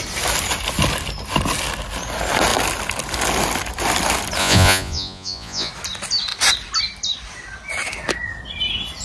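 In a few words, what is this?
plastic bag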